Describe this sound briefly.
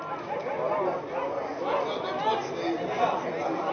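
Several people talking and calling out over one another, a steady overlapping chatter of voices with no single clear speaker.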